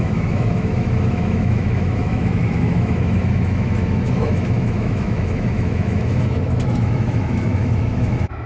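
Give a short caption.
Claas Axion 850 tractor's six-cylinder diesel engine running steadily while driving, heard from inside the cab.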